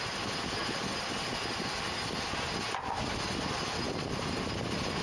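Mobile crane diesel engines running steadily during a heavy lift, with one short click about three seconds in.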